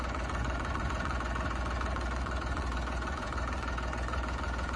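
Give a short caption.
Engine idling steadily, a tractor-like diesel running sound.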